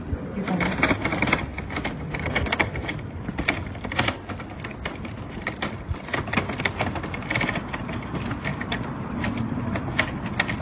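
Wheels of a two-wheeled shopping trolley rattling as it is pulled over pavement: a fast, uneven run of clicks and knocks.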